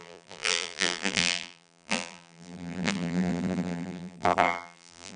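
Kitchen clicks and knocks as a kettle and crockery are handled, and in the middle a steady rushing hum from an electric kettle heating water.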